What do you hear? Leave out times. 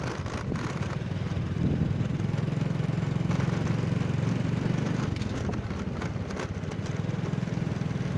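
Small motor scooter engine running while riding, with steady wind and road noise over the microphone.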